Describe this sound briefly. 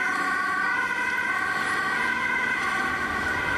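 A Dutch ambulance's two-tone siren alternates high and low, growing louder as the ambulance approaches.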